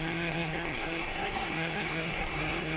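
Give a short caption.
Mitsubishi TL26 26cc two-stroke brush cutter engine running.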